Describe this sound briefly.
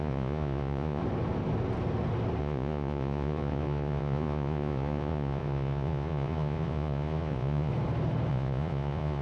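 Kenworth W900L semi truck driving at highway speed: a steady diesel engine drone under tyre and road noise.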